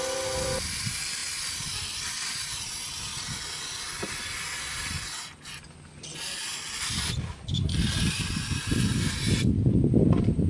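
Aerosol spray can of cleaner hissing in long bursts, with two short breaks a little after halfway, until about nine and a half seconds in. Then a lower, uneven rustling and handling noise.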